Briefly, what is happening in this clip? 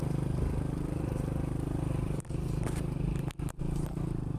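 Motorcycle engine running as the bike rides along a rough dirt track.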